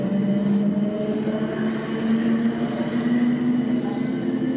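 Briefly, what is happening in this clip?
Class 455 electric multiple unit, refitted with a new AC traction package, moving off from a station, heard from inside the carriage: a whine from the traction equipment that rises in pitch as the train gathers speed, over the rumble of the running gear.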